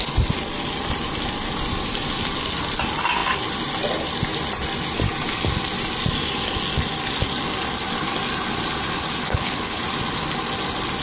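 Fish pieces sizzling steadily as they shallow-fry in hot oil in a kadhai, with a few sharp clicks of the metal spatula against the pan as they are turned.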